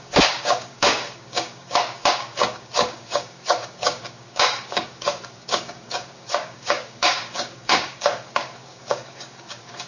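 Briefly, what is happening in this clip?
Kitchen knife finely chopping green vegetables on a plastic cutting board.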